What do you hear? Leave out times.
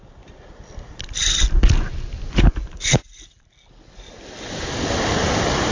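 Beach surf washing around the legs of a wading angler, with wind on the microphone.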